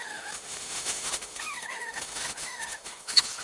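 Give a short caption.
Red plastic dish baskets being rinsed: water splashing and pouring off them.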